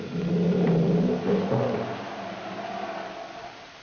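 A low, sustained droning tone with overtones on the film's soundtrack, swelling about a second in and then slowly fading away.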